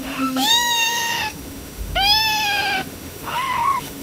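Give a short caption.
Young kittens mewing in a string of about six high, thin calls, three of them long and arched in pitch.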